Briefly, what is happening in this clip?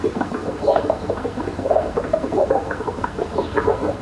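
Air blown slowly through a drinking straw into a jug of soapy underglaze, the liquid bubbling and gurgling in a dense crackly patter as foam builds up over the rim.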